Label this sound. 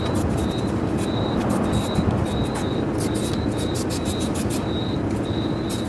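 cricket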